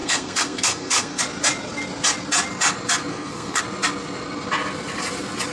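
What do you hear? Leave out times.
Hammer striking a metal rod held against the metal header plate of a new copper-finned radiator core.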